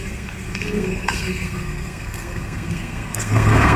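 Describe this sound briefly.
Spoon and fork clinking and scraping on a plate of fried rice during eating.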